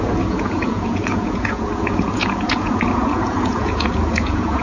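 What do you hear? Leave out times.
Ginger cat eating wet cat food from a ceramic bowl: quick, irregular wet chewing and smacking clicks, over a low steady hum.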